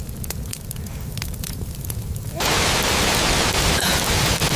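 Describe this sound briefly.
Sound-designed thunderstorm ambience.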